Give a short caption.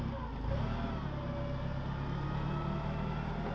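Clark forklift's engine running and being throttled up and down as it manoeuvres.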